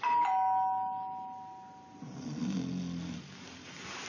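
A two-tone doorbell chime, ding-dong: a higher note then a lower one struck just after the start, ringing and fading away over about two seconds. A little past two seconds in comes a low snore from a man asleep in an armchair.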